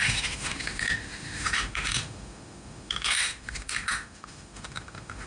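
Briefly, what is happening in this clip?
Small hard-plastic miniature parts clicking and scraping in two bursts of handling.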